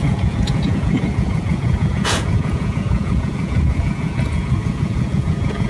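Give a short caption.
Steady low rumble of wind buffeting the microphone.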